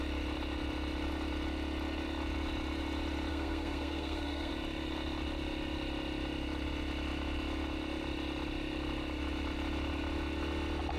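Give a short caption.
Yamaha XT250's single-cylinder four-stroke engine running steadily while the bike rides along a dirt road.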